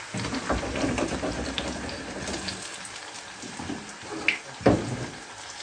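Water running, starting about half a second in and slowly fading, with a few sharp knocks later on, the loudest near the end.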